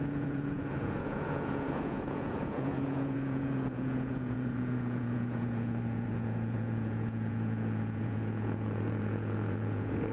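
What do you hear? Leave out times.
Kawasaki Z1000 inline-four engine at highway speed, heard from the saddle over wind rush.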